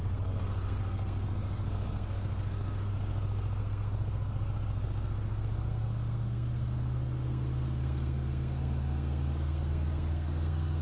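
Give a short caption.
PJC-2 Harlow's engine and propeller running steadily at low taxi power, heard from inside the cockpit.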